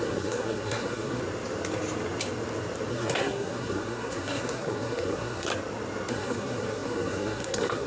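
Scattered light clicks and taps, the loudest about three seconds in, as raw chicken wings are put into a glass bowl of masala paste and a steel spoon knocks against the glass, over a steady low room hum.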